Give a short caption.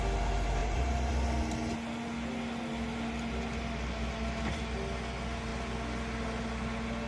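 Small crawler bulldozer's diesel engine running steadily as it pushes sand, a deep rumble with a constant hum.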